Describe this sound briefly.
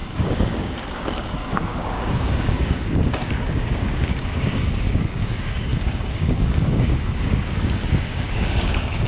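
Wind buffeting the microphone over the rolling of mountain-bike tyres on a dirt trail.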